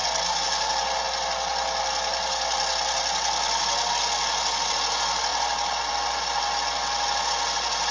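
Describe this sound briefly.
An HO scale MP15 switcher model's DCC sound decoder plays a diesel engine idling steadily through a tiny onboard speaker. The sound is thin, with almost no bass.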